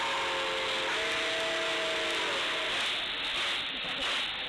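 Nickel Plate Road 765, a 2-8-4 Berkshire steam locomotive, blowing its steam whistle at close range. Several tones sound together, step up slightly about a second in, and die away about two and a half seconds in. Loud steady steam hiss runs under the whistle as the engine passes.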